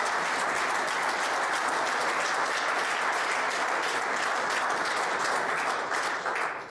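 Audience applauding steadily, a dense patter of many hands clapping, dying away with a few last claps near the end.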